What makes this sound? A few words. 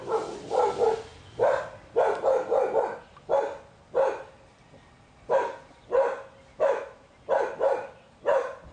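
dog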